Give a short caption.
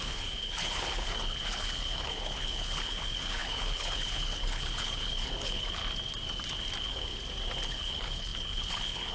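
Night swamp ambience: a steady, unbroken cricket chorus over frogs and trickling water, with scattered faint clicks and a couple of brief knocks.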